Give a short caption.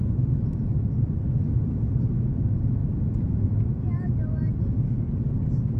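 Steady low roar inside the cabin of an Airbus A330-300 on approach: airflow and its Rolls-Royce Trent 772B engines.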